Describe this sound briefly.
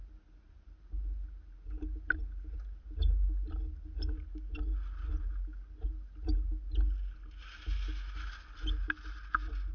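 Choppy water slapping and splashing against a small sailboat's hull, heard from a camera at the waterline, over a heavy low buffeting rumble from wind and water on the microphone.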